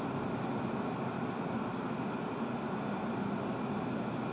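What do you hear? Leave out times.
Steady road and engine noise of a car cruising at motorway speed, heard from inside the cabin through a dash cam's microphone: a constant rushing drone with no distinct events.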